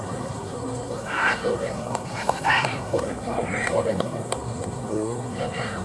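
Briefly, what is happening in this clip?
Distant voices of players calling out in a few short shouts over a steady outdoor hiss.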